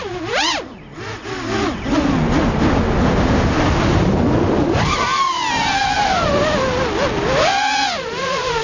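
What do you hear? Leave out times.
Drone's electric motors and propellers whining close to the onboard camera, the pitch rising and falling with the throttle, over rushing wind noise.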